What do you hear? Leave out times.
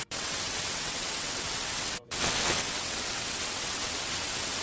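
Loud, steady static hiss, like white noise.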